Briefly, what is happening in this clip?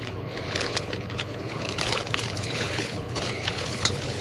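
Plastic bags and wrappers crinkling and crackling as dumpster trash is rummaged through with gloved hands and a grabber tool, a constant stream of small clicks and rustles. A steady low hum runs underneath.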